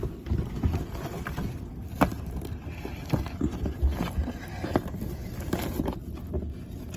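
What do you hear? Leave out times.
Greek tortoise biting and tearing at a fresh komatsuna leaf held in the fingers: irregular small crunches and leaf crinkles, with a few sharper bites.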